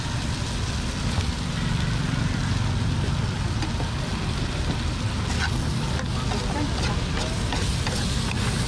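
Metal spatula scraping and clacking against a wok as corn kernels are stir-fried, with light sizzling, over a steady low rumble.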